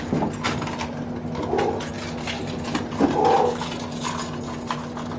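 Scattered light knocks and clicks of things being handled, with two short vocal sounds about two and three and a half seconds in, over a steady low hum.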